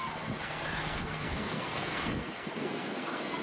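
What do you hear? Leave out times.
Wind noise on the microphone over a wash of surf, with faint distant shouts and voices from people on the beach.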